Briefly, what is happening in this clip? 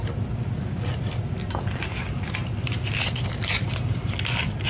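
Small razor saw cutting a string slot in a guitar nut freshly filled with bone dust and super glue.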